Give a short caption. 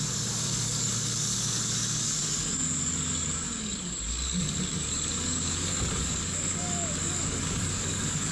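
Heavy diesel engine of a truck or earthmover running steadily.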